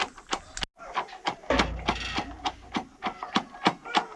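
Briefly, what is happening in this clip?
Wooden pestle pounding curd in a tall white container.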